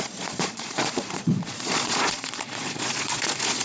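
Plastic bubble-wrap packaging crinkling and crackling as it is handled and cut open with scissors, in irregular short crackles and clicks, the sharpest snap a little past two seconds in.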